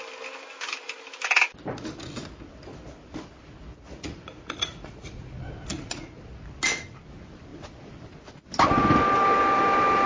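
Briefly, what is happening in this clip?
Clinks and knocks of metal parts being handled and fitted into the lathe chuck.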